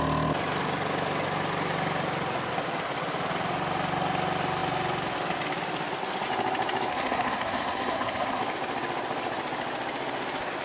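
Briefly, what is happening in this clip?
Small Honda four-stroke outboard motor running.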